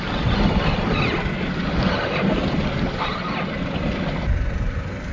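Wind buffeting the microphone over open water, a steady low rumbling rush, with a few faint clicks from the spinning rod and reel being worked.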